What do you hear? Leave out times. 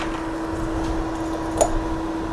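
Steady faint hum at a microsoldering bench.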